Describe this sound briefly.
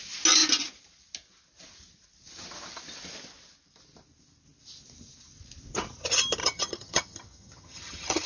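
Intermittent knocking and clatter of things being handled.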